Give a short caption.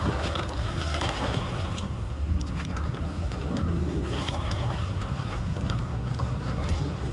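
A steady low hum under a constant rushing noise.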